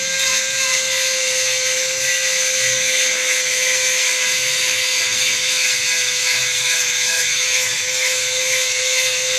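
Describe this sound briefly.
Handheld electric power tool running steadily against the wood of a counter cabinet. A constant motor whine sits under a loud rasping noise.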